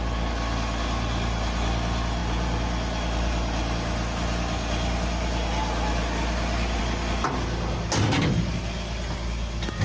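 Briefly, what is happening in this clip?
An old straight truck's carbureted gasoline engine runs steadily, heard from inside the cab as the truck is driven slowly.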